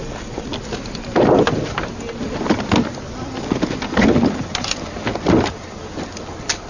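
A hard-shell suitcase holding a field radio is set down on wooden planks and opened: a knock, then a sharp latch click, then several more knocks and clicks as the lid is lifted and the set handled.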